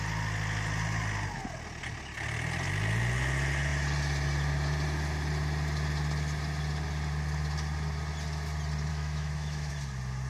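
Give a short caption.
Yanmar EF454T tractor's diesel engine running hard while pulling a disc plough through the soil.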